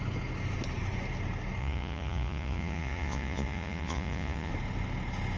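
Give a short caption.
Truck engine idling steadily.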